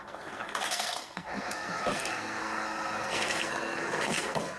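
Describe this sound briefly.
Coins clinking into a tabletop Cup Noodle home vending machine.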